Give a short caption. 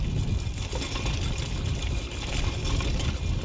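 Steady wind rumble on an action-camera microphone as a BMX rolls down a dry, rocky dirt singletrack. The tyres and frame rattle over the rough surface.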